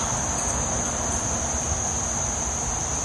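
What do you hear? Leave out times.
Insects in the surrounding forest giving a steady, high-pitched drone, one unbroken tone.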